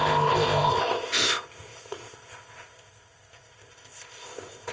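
Milling machine motor running with a steady hum, cut off abruptly about half a second in, followed by a single sharp knock; after that only a few faint clicks.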